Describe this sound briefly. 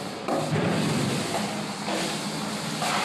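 Steel plastering trowel sliding and scraping over a wall of white set finish plaster laid on sand and cement, in a few separate strokes.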